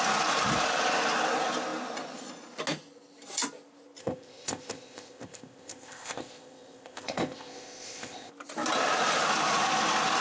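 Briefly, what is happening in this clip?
Atlas 10-inch turret lathe running.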